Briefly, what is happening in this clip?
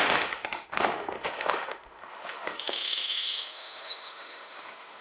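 Green coffee beans poured into a glass mug.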